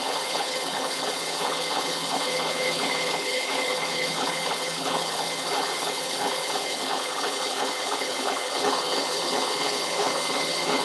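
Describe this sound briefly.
Stepper motor of a small Arduino-driven machine running with a steady electric whine and hum, the motor driving a toy CT scanner's sliding table and belt-driven ring.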